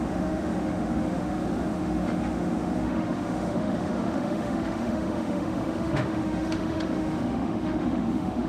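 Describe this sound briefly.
Diesel engines of several JCB backhoe loaders running steadily under load while digging, with a few sharp knocks.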